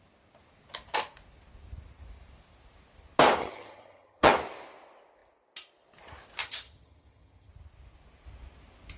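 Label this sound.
pistol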